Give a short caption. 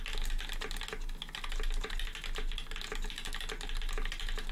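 Continuous fast typing on a Raine 40% mechanical keyboard with carbon fiber plate, Gateron Giants switches (lubed, with switch films) and JTK Raindrop keycaps: a steady stream of keystroke clacks.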